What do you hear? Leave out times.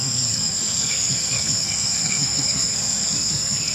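Insects droning steadily at a high pitch, in two even tones.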